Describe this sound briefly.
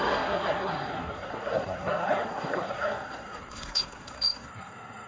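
Laughter.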